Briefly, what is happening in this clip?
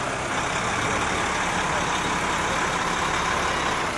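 Diesel engine of a Mack tipper truck running at low speed as the truck and trailer roll slowly past.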